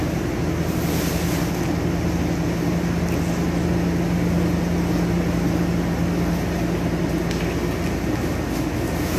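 Steady low machine hum, like a running fan, with brief soft swishes of bed sheets being handled about a second in and again near the end.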